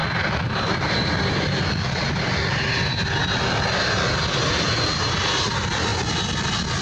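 Airbus A310 jet airliner on final approach with its landing gear down, passing low: a loud, steady jet-engine rumble with a thin high whine on top.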